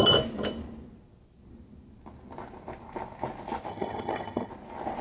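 A sharp clink with a brief ring, then, from about two seconds in, the wet, crackling swish of a silvertip badger shaving brush whipping soap into lather in a bowl, growing louder near the end.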